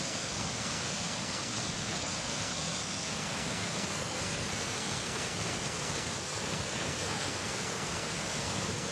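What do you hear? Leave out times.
Whitewater waterfall rushing over rocks: a loud, steady, unbroken rush of falling water.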